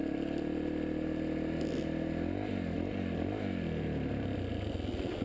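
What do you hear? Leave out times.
Yamaha dirt bike engine heard from on the bike itself, running and revving as it rides over rough gravel, its pitch rising and falling with the throttle and gear changes, with rattling and scraping from the bike and ground.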